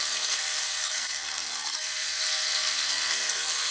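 Battery-powered toy gyroscope robot (Tightrope Walking Gyrobot) running, its gyroscope wheel spinning at high speed: a steady, even, high-pitched motor whir as it walks very slowly along the tightrope.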